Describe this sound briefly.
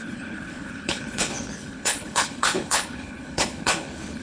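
Light hammer taps on small steel transfer punches pushed through a wooden pattern, marking the dowel-hole centres.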